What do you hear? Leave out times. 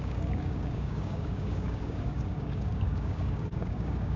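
A small boat under way: its motor runs with a steady low drone while water splashes and rushes along its hull.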